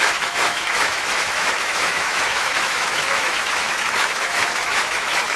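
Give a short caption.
Audience applauding.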